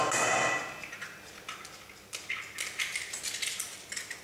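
An egg knocked twice against the rim of a stainless steel mixing bowl at the start, each knock leaving the bowl ringing, then quieter crackles and clicks as the shell is pulled open over the bowl.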